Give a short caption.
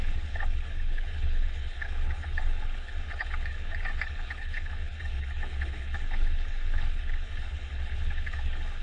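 Jarcrac Dual rubber-tracked forwarder driving loaded with pulpwood: a steady low engine drone, with scattered light clicks and rattles from the machine and its load.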